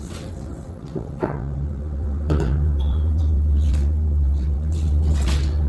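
A silicone spatula scraping a stainless steel pot as melted beeswax lip balm is poured into a filling tray: a few soft scrapes and knocks. A low steady hum comes in about a second in.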